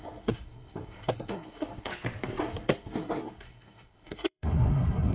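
Irregular sharp clicks and knocks, several a second, dying away about four seconds in. Near the end the sound cuts abruptly to a car's engine and road noise, a steady low hum.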